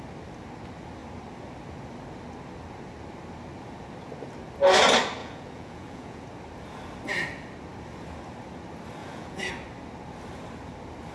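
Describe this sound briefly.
Steady hum of gym room noise.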